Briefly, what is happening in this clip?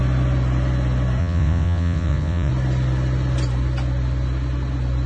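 Heavy diesel engine of a bulldozer running under load. Its pitch steps down and back up several times.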